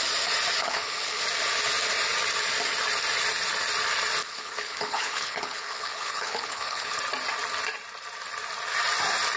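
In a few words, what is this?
frying food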